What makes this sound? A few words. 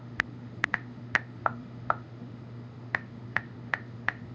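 keyboard clicks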